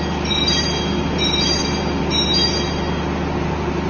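Steady low rumble and hum of a diesel passenger train idling at a station platform. A short high chirp repeats about once a second for the first three seconds or so.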